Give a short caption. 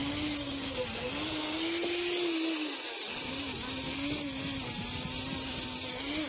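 Electric angle grinder with an abrasive attachment running against a rusty iron trolley frame, stripping off rust and muck. Its steady whine sags in pitch and recovers over and over as it is pressed into the metal and eased off, over a harsh hiss.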